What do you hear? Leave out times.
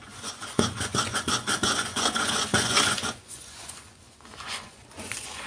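Pestle pounding and grinding a block of gym chalk in a bowl, crunching it down to powder.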